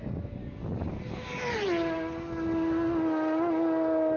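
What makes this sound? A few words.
racing motorcycle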